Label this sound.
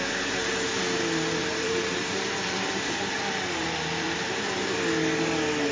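vacuum cleaner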